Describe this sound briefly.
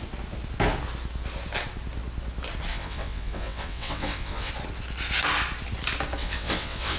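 Cardboard packaging being handled: a box sleeve slid off, a box flap opened and a paper packet pulled out.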